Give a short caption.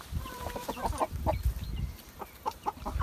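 Young Leghorn and Wyandotte chickens clucking and peeping softly while they forage, in many short separate calls.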